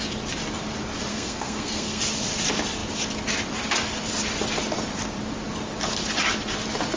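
Old, yellowed paper pages of a folded road-map booklet rustling and crinkling as they are leafed through and handled, with a few sharper crackles.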